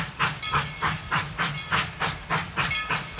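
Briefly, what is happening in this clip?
Steam locomotive working.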